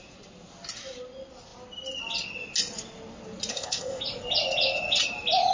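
Metal tined garden rake scraping and knocking through loose, rotted cow-dung compost, with a sharp click near the middle as it strikes. Birds chirp throughout, with a quick run of short chirps near the end.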